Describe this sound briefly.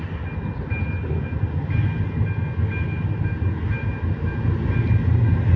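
A diesel freight locomotive approaching and passing close by, its engine growing steadily louder, with a high squeal from the wheels on the rails near its loudest.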